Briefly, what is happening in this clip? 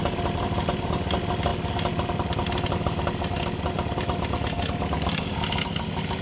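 Small 50cc engine of a children's mini motocross bike running after a cold start. It idles steadily.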